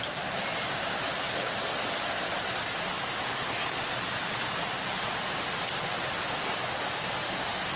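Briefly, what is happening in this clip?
Steady rushing of a forest stream, with a few faint clicks over it.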